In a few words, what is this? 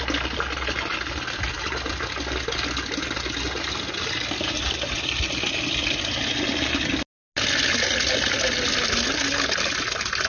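running water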